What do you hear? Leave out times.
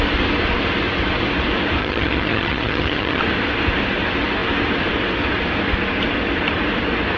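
Steady hissing background noise with a few short, sharp clicks of a small screwdriver and wire ends being worked into a plastic screw-terminal block.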